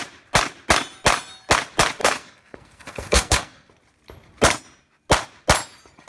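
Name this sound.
pistol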